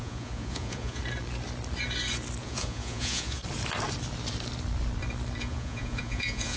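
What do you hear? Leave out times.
Light metal clinks and taps of a small spanner and screwdriver working a nut inside a model locomotive's metal smoke box.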